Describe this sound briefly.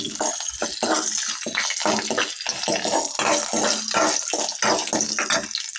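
Hot oil sizzling in a metal kadai as dried red chillies fry with mustard seeds, urad dal and curry leaves, with a steel spoon scraping and clinking against the pan as it stirs.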